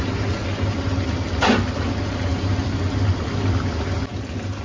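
Onion-tomato masala bubbling and sizzling in a large pot over high heat with freshly added raw chicken, a steady low hum underneath. One short knock about one and a half seconds in.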